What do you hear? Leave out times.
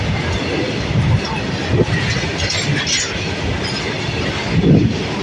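Open-top freight wagons of a long freight train rolling past at close range: a steady rumble of steel wheels on the track, with a few heavier knocks as the wheels pass over rail joints.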